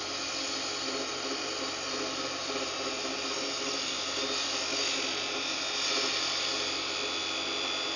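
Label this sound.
wood lathe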